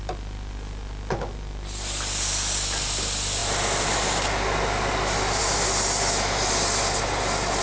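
Steam gun on a dry-cleaner's spotting table hissing as it flushes steam through stained fabric. It starts about a quarter of the way in after a couple of soft clicks, and comes in short spurts in the second half.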